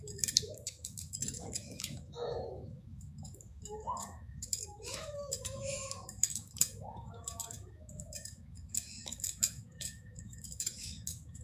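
Rapid, irregular sharp clicks and rubbing from hands and fingers working close to the microphone, with faint voice sounds now and then.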